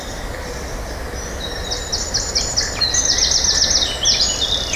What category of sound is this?
Soundscapes > Nature